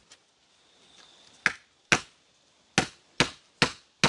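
A knife chopping food on a hard surface: a light tap early on, then six sharp chops in the second half, the last four about two a second.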